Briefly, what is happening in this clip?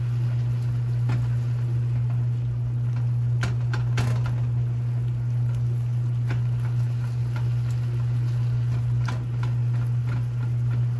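Ground beef frying in a skillet, a steady sizzle under a loud, steady low hum.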